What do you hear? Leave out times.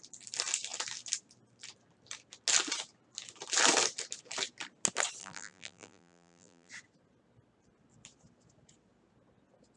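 Foil trading-card pack wrappers crinkling and tearing as packs are opened by hand.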